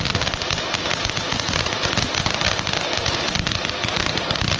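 Ground fountain firework spraying sparks: a steady hiss filled with rapid, dense crackling pops.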